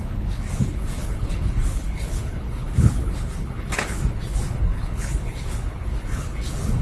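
Footsteps walking at a steady pace, about two steps a second, each a short scuff, over a steady low outdoor rumble. A sharper tick comes about three and a half seconds in.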